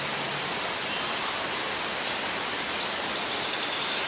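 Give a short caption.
Short, high chirps of small birds, scattered and intermittent.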